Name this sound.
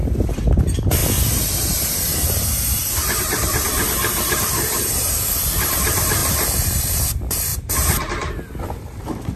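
paint sprayer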